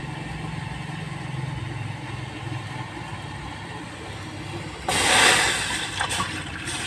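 Water poured from a glass mug into a metal cooking pot, a loud splashing rush that starts about five seconds in and tapers off over about two seconds. Before it, a steady low hum.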